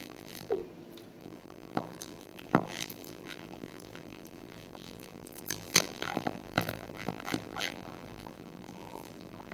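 Eating sounds of cup instant noodles: chewing and slurping, with scattered sharp clicks of chopsticks and a fork against the noodle cups, coming thick and fast for a couple of seconds in the middle.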